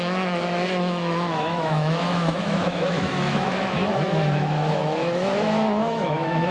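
Rally cars' turbocharged four-cylinder engines revving, the pitch rising and falling over and over as one car after another slides through a snowy corner.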